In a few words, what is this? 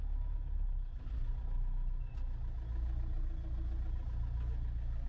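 tractor engine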